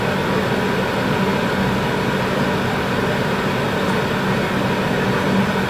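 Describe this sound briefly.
Tteokbokki sauce boiling hard in a wide pan, bubbling steadily over a constant low hum.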